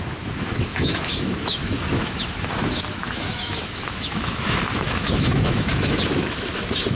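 Small birds chirping in short repeated notes over the soft scuffle and patter of a flock of sheep trotting on a dirt lane.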